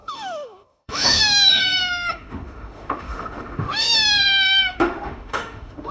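Gray-and-white kitten meowing loudly three times, each meow a long, high call that rises at the start and sags slightly before it stops. The third meow is still going at the end.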